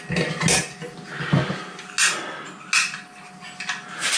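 Metal pot-support arms of a small folding gas camping stove being folded in and the stove packed up: several sharp metal clicks and light rattles, about a second apart, with a quick cluster near the end.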